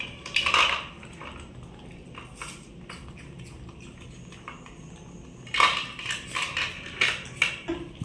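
Plastic toys and toy fishing rods clattering and knocking against each other and a plastic basin. There are a few clicks near the start and a quick run of knocks about six seconds in.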